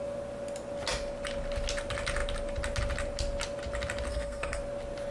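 Computer keyboard keys clicking in an irregular run of quick taps, starting about a second in, over a faint steady hum.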